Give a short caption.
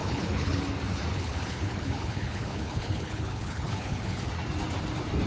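Kiddie roller coaster train rumbling along its steel track close by, with faint fairground voices behind it.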